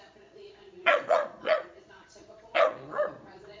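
Goldendoodle puppy barking: three quick barks about a second in, then another bark near the end, wary barks at an unfamiliar new ball.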